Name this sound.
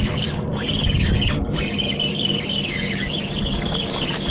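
fishing reel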